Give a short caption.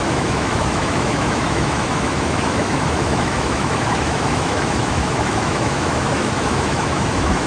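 Steady rushing noise like flowing water.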